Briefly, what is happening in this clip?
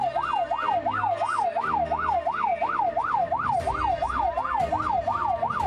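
Ambulance siren yelping continuously.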